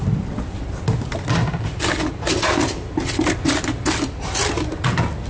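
Clatter and knocks of dishes and utensils as a plate of food is made up. There are scattered sharp knocks and a quicker run of knocks in the middle.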